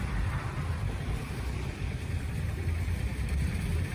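A vehicle engine idling nearby, a steady low rumble.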